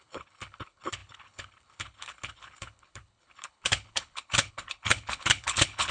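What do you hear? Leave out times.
Plastic steering linkage of a Tamiya DT-01 buggy chassis clicking and rattling in quick runs as the steering is worked back and forth, a sign of play in the steering.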